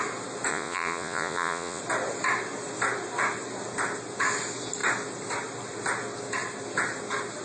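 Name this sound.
clicks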